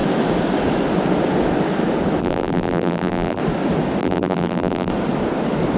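Steady rush of sea surf and wind, with one sharp click near the end.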